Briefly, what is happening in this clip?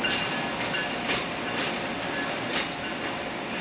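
Amtrak Amfleet passenger coaches rolling past: a steady rumble of steel wheels on rail with rapid clicking over the rail joints.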